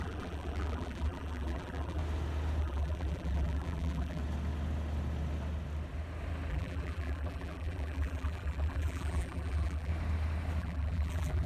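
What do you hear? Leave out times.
Yanmar HS 2000 sugarcane harvester's diesel engine running with a steady low drone.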